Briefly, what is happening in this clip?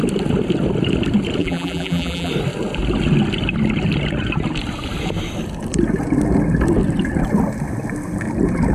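Scuba diver breathing through a regulator underwater.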